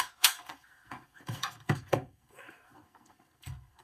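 Hard plastic clicks and knocks of laptop parts being handled: a laptop battery being unclipped and taken out, with several sharp clicks in the first two seconds and a duller thump near the end as the battery is laid on the desk.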